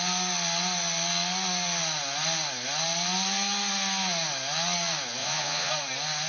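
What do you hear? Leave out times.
Two-stroke gasoline chainsaw cutting into the trunk of a standing dead tree at full throttle. Its engine speed sags and recovers again and again as the chain bites into the wood.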